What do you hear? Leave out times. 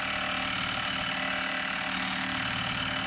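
Bosch cordless impact wrench hammering continuously on a very tight front-suspension nut, trying to rattle it loose.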